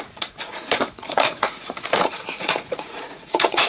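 Cardboard packaging being pulled open and handled by hand: irregular scraping, crinkling and tearing of the box flaps, loudest about one and a half seconds in.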